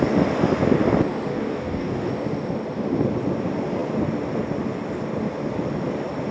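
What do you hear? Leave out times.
C-130 Hercules transports taxiing in a line, their turboprop engines and propellers running with a loud, steady drone and a faint high whine.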